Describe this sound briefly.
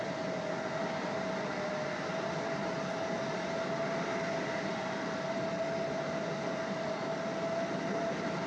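JR Hokkaido 711 series electric multiple unit running at steady speed, heard from inside the driver's cab: a continuous rumble of wheels and running gear with a constant whine over it.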